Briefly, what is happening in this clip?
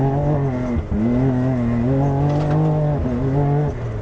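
Polaris side-by-side engine driven hard.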